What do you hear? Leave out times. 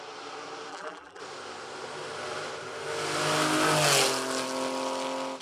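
Air-cooled flat-six engine of a Porsche 911 2.3 ST racing flat out on a hillclimb, growing louder as the car approaches.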